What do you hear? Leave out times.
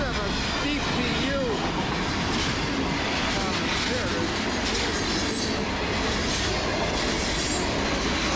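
A long CSX manifest freight train's cars rolling past at close range, a steady loud rumble with wheels clattering over the rail joints.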